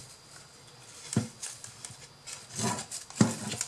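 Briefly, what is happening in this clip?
Hands handling a small wooden purse box while pressing fabric trim along its edges: light rubbing and scraping.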